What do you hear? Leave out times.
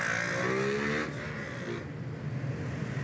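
Many motorbike and scooter engines running in a packed street.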